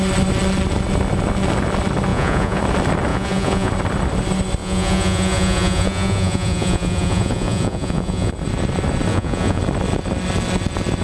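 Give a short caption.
DJI Phantom quadcopter's electric motors and propellers buzzing steadily in flight, heard close from the camera on board: a low hum with a thin high whine, its pitch shifting a few times.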